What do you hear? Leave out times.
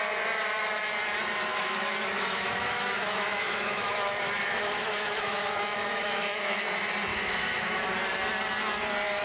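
Several racing kart engines running at high revs together, their overlapping pitches rising and falling continuously as the karts accelerate and lift through the corners.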